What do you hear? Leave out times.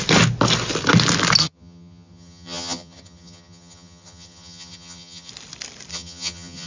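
Hands squeezing, pressing and stretching slime: sticky wet clicks and pops.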